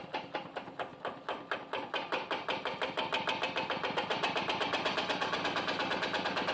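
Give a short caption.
Kubota 508cc single-cylinder diesel stationary engine being hand-cranked from cold: it winds up with a rising whir.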